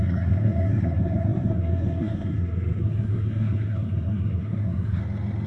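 Steady low drone of departing diesel locomotives, the train's rear GE ES44C4 and ET44C4 distributed-power units, slowly fading into the distance.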